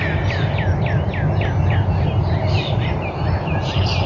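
A songbird singing a rapid series of short down-slurred notes, about four a second. It pauses briefly, then starts a new run near the end, over a steady low background rumble.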